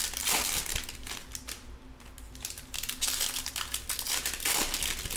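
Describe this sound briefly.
Topps Chrome baseball card-pack wrappers crinkling and rustling in the hands as packs are opened and handled, in bursts on and off.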